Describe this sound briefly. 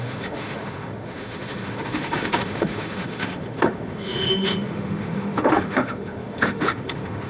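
Light scattered clicks and knocks.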